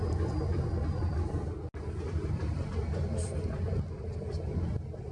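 Steady low rumble of a passenger ship's engines under way, broken once for a moment about one and a half seconds in.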